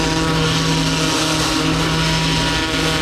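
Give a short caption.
High-pressure drain-jetting machine running steadily: an even, pitched hum with a hiss of high-pressure water over it.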